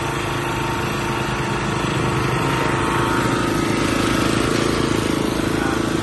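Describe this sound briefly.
Small OHV petrol engine of a Tsuchiya walk-behind reel mower running steadily.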